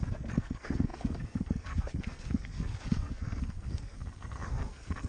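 Mountain bike descending a rough, stony trail: rapid, irregular knocks and rattles from the bike over rocks and roots.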